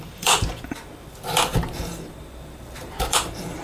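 Knife blade cutting through peeled potato and striking a glass cutting board: three sharp clicks, roughly a second or more apart.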